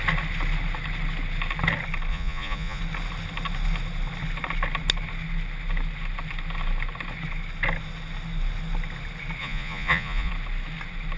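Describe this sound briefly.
Wind rushing over a camera mounted on a hang glider in flight: a steady rush with a low hum, broken by scattered sharp ticks.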